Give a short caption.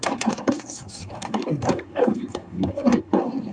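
Irregular clicks, taps and rattles of an antenna coaxial cable and its plug being handled and pushed into the antenna socket at the back of a TV.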